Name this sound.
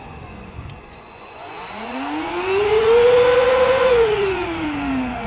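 vacuum cleaner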